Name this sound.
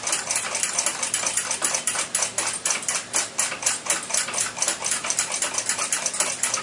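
ticking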